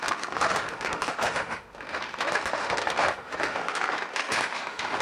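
A packet of plastic drywall anchors and screws being opened and handled: the packaging rustles while the small hard pieces click and rattle against each other, with a short lull about two seconds in.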